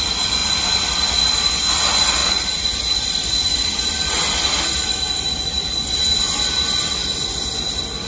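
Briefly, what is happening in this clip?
KTMB Class 26 diesel locomotive hauling a container freight train approaches and passes, engine running and wheels rolling on the rails, growing louder as it nears. A steady high-pitched wheel squeal runs through it.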